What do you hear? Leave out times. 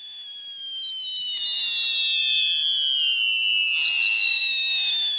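Whistling fireworks: about five long, high whistles start one after another, each sliding slowly down in pitch and overlapping the next, over a faint hiss.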